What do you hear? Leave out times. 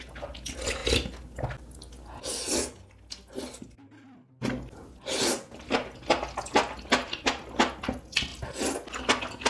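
Close-miked eating sounds.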